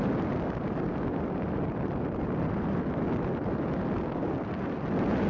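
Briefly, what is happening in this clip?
Wind rushing over the microphone of a camera carried on a flying eagle's back, a loud steady rush.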